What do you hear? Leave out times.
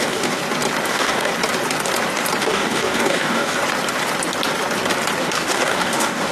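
Steady rain: an even hiss dotted with the ticks of individual drops.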